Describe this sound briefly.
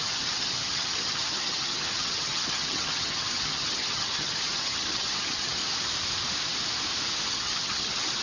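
A waterfall's water falling onto boulders, a steady hissy rush that does not let up.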